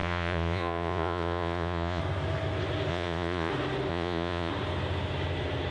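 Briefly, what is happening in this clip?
Intermodal freight train passing: the diesel locomotives' engines hum steadily.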